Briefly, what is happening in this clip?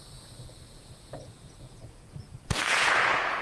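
Ten rifle shots from a .22 rifle, fired one at a time at an uneven pace.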